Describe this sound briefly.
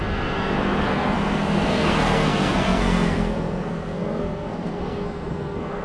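An engine running steadily under rushing wind and road noise.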